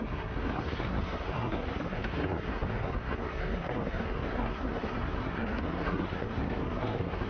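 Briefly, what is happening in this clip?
Wind rushing and buffeting on the microphone of a camera riding on a moving motorcycle, steady throughout with a heavy low rumble beneath.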